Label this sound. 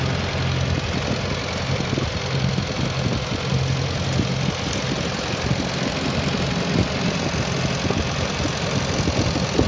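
tractor engine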